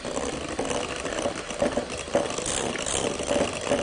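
Electric hand mixer running steadily, its beaters whipping an egg into creamed butter and sugar in a glass bowl, with repeated knocks of the beaters against the bowl.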